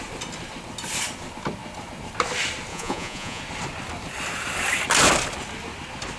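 Scattered light knocks and clinks of hand work on a steel rebar mesh, with a scrape building up to one loud sharp knock about five seconds in.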